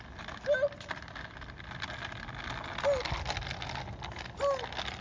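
Kick scooter's small wheels rolling on a concrete sidewalk: a steady low rumble with occasional light clicks. Three short, high squeaks stand out, about a second in, at three seconds and near the end.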